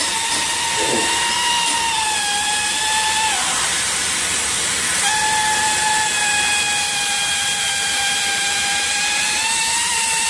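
Hot air PVC welding machine running: a steady hiss of hot air under a motor whine whose pitch drifts slightly. The whine cuts out a few seconds in and starts again about two seconds later.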